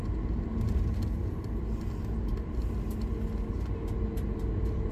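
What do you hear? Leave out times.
Cabin sound of a Boeing 737 MAX 8 taxiing: a steady low rumble from the airframe, wheels and CFM LEAP-1B engines at low thrust.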